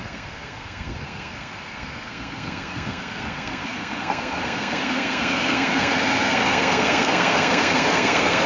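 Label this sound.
train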